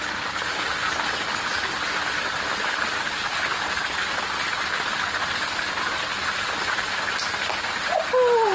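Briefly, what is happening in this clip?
Two jets of water gushing from pipe outlets and splashing onto leaf litter and plants: a steady splashing hiss.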